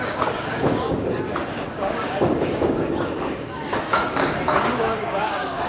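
Indistinct chatter of people in a candlepin bowling alley, with a few scattered knocks of balls and pins.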